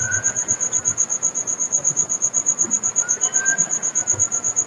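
A cricket chirping faintly in a steady, rapid high-pitched pulse of about eight beats a second, with a few faint tones that slowly rise and fall.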